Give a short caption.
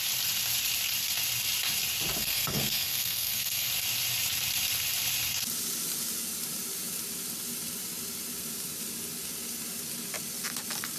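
Food sizzling in a nonstick frying pan, with the clicks and scrapes of a spatula.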